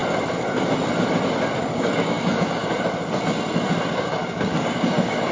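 Hankyu electric commuter train running through a level crossing: a steady, loud rumble of wheels on the track as the cars pass.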